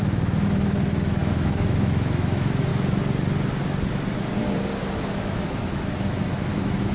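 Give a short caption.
Steady rushing of water pouring over a low weir.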